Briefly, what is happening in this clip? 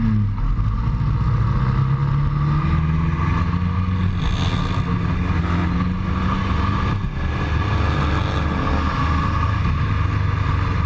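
Vehicle engine running steadily under way, with road and wind noise.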